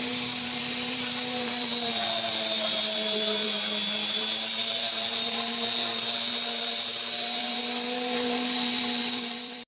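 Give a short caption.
Electric angle grinder motor, mounted as the cutter of a homemade push mower, running steadily with a high whine while it cuts grass.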